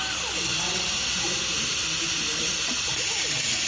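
A steady hiss, louder from about three seconds in, over faint motor whines that rise in pitch, hold and fall again: the drives of a small robotic sorting line with robot arms and conveyors at work.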